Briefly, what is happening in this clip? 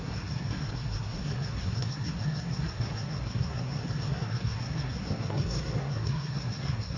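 Insects trilling: a steady high-pitched, finely pulsing chorus over a low steady rumble, with a few sharp clicks.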